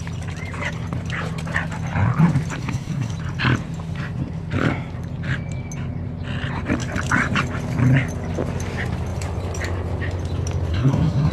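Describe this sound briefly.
Dogs at play, a German Shepherd-type dog and small white spitz-type dogs tugging at a toy: scattered short growls and scuffles over a steady low hum.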